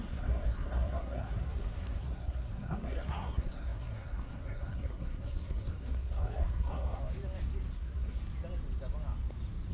西平社區, 苗栗縣苑裡鎮 - The train runs through
Next to the temple, The train runs through, bird sound